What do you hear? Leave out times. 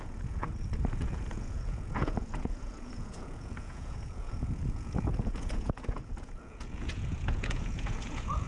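Mountain bike riding fast down a rooty dirt trail: a steady low rumble of tyres and motion, with frequent sharp knocks and rattles as the bike hits roots and bumps.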